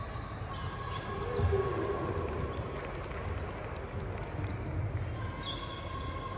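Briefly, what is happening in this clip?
Basketball dribbling and bouncing on a gym floor during a youth game, with repeated low thumps over a steady din of the hall.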